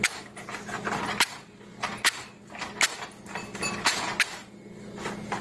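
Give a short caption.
A wooden rolling pin rolling out pie-crust dough on a floured metal sheet, with irregular knocks and clatter as the pin and the sheet bump.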